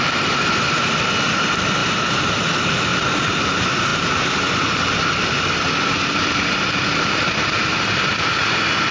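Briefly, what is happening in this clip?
Wind rush and engine noise of a motorcycle cruising at highway speed, about 100–115 km/h, steady and unbroken, with a constant high whine over the rushing noise and the engine pitch drifting slightly in places.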